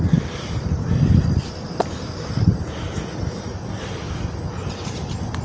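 Outdoor background ambience: a low, uneven rumble with one short click about one and a half seconds in.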